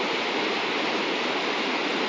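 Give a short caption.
Floodwater pouring over a river weir: a loud, steady rush of turbulent water.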